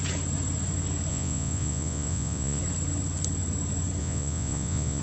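Steady outdoor background: a low droning hum with a constant high-pitched insect whine above it, and a couple of faint ticks.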